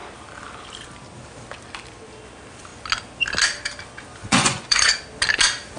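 Limes being squeezed in a hand-held citrus press over a mixing glass, with the press and glassware handled on the bar: a few sharp clicks and knocks in the second half, after a quiet start.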